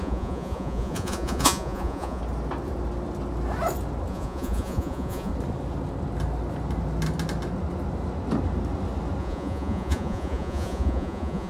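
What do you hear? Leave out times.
JR Tokaido Line electric commuter train running, heard inside the carriage: a steady low rumble with scattered sharp clicks and knocks.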